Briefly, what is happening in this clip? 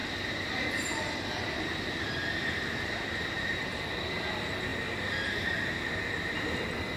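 Plano milling machine's face-milling cutter cutting a metal plate: a steady high-pitched whine over the machine's running noise.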